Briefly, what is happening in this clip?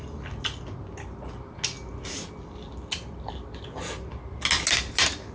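Metal chopsticks clicking and tapping against a porcelain bowl as food is picked up, mixed with quiet chewing.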